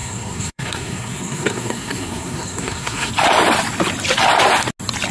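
Muddy water splashing twice, about a second apart, as a pot is scooped through a shallow ditch. The audio cuts out for an instant twice.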